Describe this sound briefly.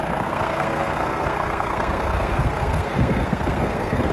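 Renault T460 tractor unit's 11-litre six-cylinder diesel idling steadily, over an uneven low rumble.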